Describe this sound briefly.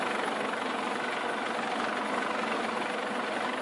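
Eurocopter AS365 Dauphin helicopter hovering low, its rotor and turbines running loud and steady, with a steady hum underneath.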